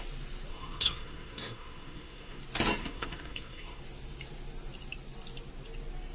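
Hot frying oil dripping back into a kadai from a stainless steel mesh strainer full of just-fried moong dal as it drains. Two sharp metal clinks of the strainer against the pan come about half a second in, and a duller knock near the middle.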